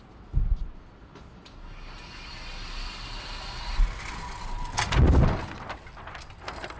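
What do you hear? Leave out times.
Gunshots inside an indoor shooting range, each with a long echoing decay.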